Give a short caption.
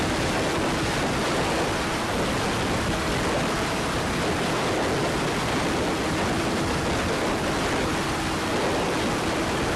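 Wind rushing over the microphone of a Honda CG125 motorcycle on the move, with the air-cooled single-cylinder engine's drone underneath at a steady pitch.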